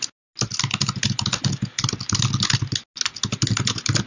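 Computer keyboard typing: a rapid run of keystrokes as a line of text is entered, with brief pauses about a third of a second in and again about three seconds in.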